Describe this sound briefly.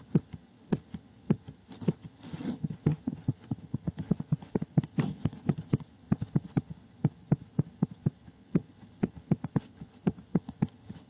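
Fingertips tapping and drumming on a hard tabletop close to the microphone.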